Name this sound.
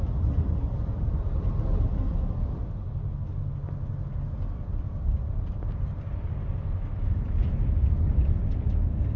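bus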